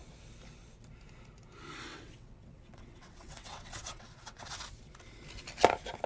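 Rustling, rubbing and scraping as a cardboard trading-card box and its wrapping are handled on a table, with a sharp click just before the end.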